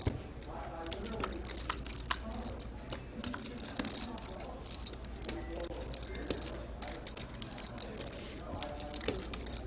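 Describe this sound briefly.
Clay poker chips clicking and clacking as players handle and stack them at the table, a steady run of short sharp clicks, with quiet table chatter underneath.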